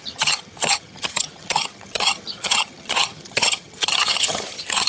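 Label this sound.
digging tool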